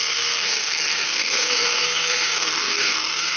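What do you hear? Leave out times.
Hamilton Beach electric hand mixer running steadily, its twin beaters whisking eggs and cream cheese in a ceramic bowl.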